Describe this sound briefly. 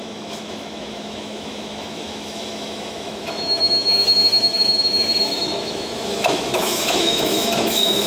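EF210 electric freight locomotive approaching and passing close, hauling empty container flatcars.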